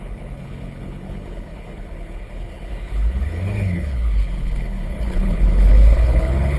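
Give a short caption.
Sport motorcycle engine heard on board while riding.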